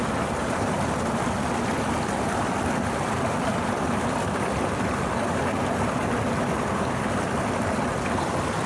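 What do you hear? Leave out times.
Small waterfall pouring over rocks into a stream: a steady rush of falling and flowing water.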